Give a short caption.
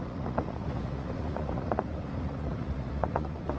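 Diesel railcar idling at a station.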